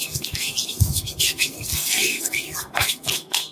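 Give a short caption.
Hand rubbing and sliding over oiled bare skin in a back massage, in runs of brisk rubbing strokes.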